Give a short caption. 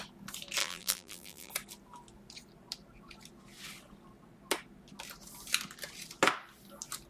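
Trading cards being handled and slipped into soft plastic penny sleeves and rigid plastic top loaders: many short, irregular plastic rustles, crinkles and clicks.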